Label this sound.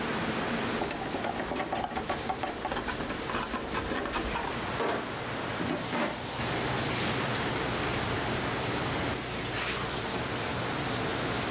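can opener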